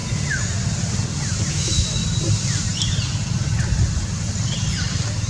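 Outdoor ambience: a steady low rumble with several faint, short, falling chirps from birds scattered through it.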